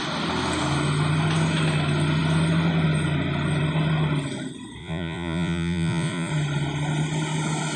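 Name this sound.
wheel loader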